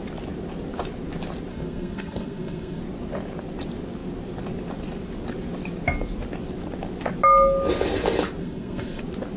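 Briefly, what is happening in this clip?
Close-up eating sounds of chilled ramen.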